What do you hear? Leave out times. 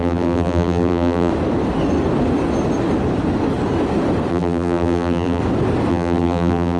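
Diesel-hauled train of passenger cars rolling across a steel truss bridge: a loud, steady noise of wheels and cars on the bridge.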